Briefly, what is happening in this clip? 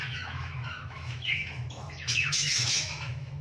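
Pet budgerigar chirping: a busy, continuous run of short, high calls, with a low steady hum underneath.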